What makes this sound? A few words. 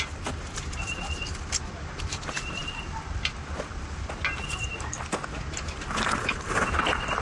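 bird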